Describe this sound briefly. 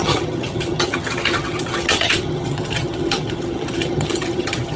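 Light taps and clicks of macarons and cardboard gift boxes handled by gloved hands.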